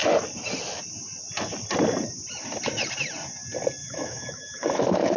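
Radio-controlled car with a brushed electric motor, throttled in short bursts as its wheels churn to get free; the brushed motor lacks the torque to pull it out. The loudest burst comes near the end.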